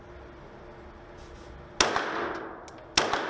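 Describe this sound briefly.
Glock 17 9mm pistol fired shot after shot in an indoor range, each shot cracking and ringing off in the range's echo.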